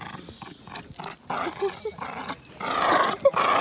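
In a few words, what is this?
dog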